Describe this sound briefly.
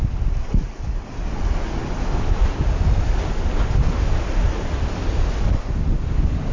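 Sea surf washing against a breakwater's concrete tetrapods, a dense steady rush, with wind buffeting the microphone in a heavy low rumble.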